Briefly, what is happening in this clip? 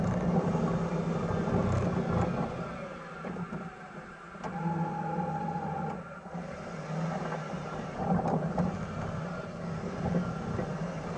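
Engine of a 1996 Suzuki Carry mini truck running under load as it drives through snow pushing a front plow, with tyre and snow noise close to the wheel.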